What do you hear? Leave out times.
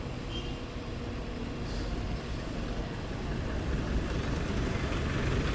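Wind rumbling on the microphone and road noise while riding a bicycle.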